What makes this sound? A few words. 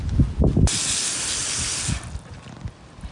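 hose spray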